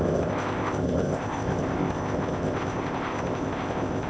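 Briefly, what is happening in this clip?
Steady, loud rumbling noise from a moving motorcycle, with wind and engine noise blended on the microphone and no clear engine note standing out.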